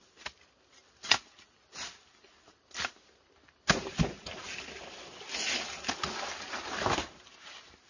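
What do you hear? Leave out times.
Leaves and undergrowth rustling, with footsteps and twigs snapping, as someone pushes through ferns and brush.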